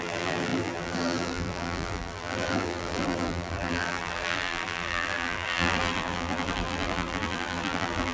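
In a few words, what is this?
train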